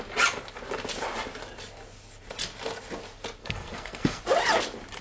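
Clothes and fabric rustling as they are handled and sorted, with a zip, and a few footsteps on a wooden floor.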